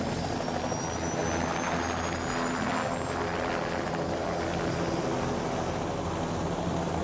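Helicopter in flight: steady rotor and engine noise, with a thin high whine slowly rising in pitch.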